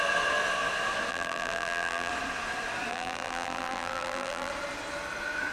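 Electric commuter train pulling away from a station platform and accelerating: its traction motors give a whine in several tones that slowly rise in pitch, fading as the train moves off.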